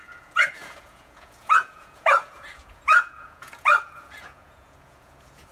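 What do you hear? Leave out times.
Young pit bull barking while hunting dassies (rock hyraxes) among cliff rocks.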